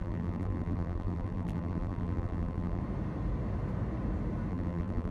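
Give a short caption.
Steady cabin noise inside an Airbus A320 descending on approach to land: the engines and airflow make an even, unbroken rush that is strongest at the low end, with no change in level.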